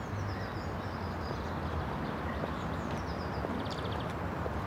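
Outdoor park ambience: small birds chirping, with a quick high trill near the end, over a steady low hum.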